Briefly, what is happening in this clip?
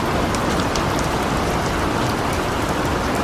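A steady, even hiss with scattered faint ticks through it.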